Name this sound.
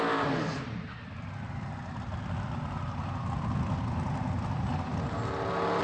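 race car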